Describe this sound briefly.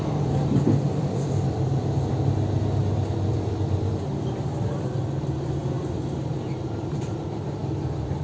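A Mercedes-Benz O530G Citaro articulated bus with a ZF Ecomat automatic gearbox, heard from inside while under way: a steady engine and drivetrain drone.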